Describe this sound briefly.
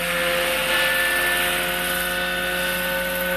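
Electric Bo 105 superscale model helicopter flying: a steady whine of several tones from its Hacker electric motor, drive train and rotor, over the rush of the rotor blades.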